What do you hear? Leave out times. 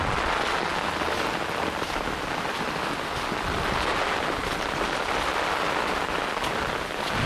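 Heavy rain falling steadily as an even hiss.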